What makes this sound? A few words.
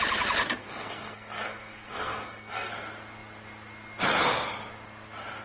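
motorcycle starter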